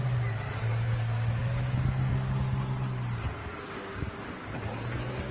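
Outboard motor running steadily at speed, a continuous engine hum that drops away briefly about three and a half seconds in and then comes back, with wind and water noise underneath.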